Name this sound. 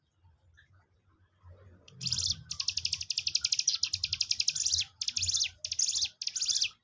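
songbird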